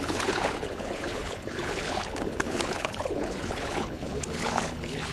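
Footsteps splashing through shallow water, with water sloshing and streaming out of a mesh fish keepnet as it is carried along.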